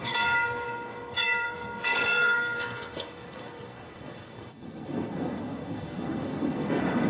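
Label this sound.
steam train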